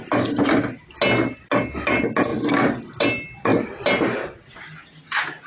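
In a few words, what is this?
spoon stirring pot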